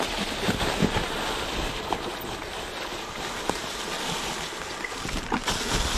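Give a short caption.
Wind rushing over the microphone, with rumbling and knocks from a mountain bike riding over rough ground.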